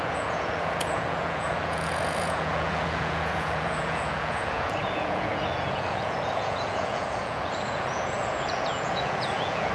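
Steady, fairly loud road traffic noise, with a low hum through roughly the first half that then stops. A few faint bird chirps come near the end.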